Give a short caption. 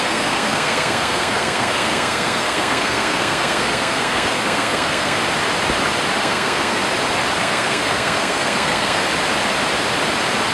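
Waterfalls pouring over karst rock into pools below: a steady, loud rush of falling water.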